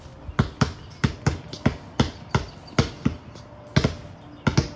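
Basketball being dribbled on a concrete driveway: a steady run of bounces, about three a second, starting about half a second in, some landing in quick pairs.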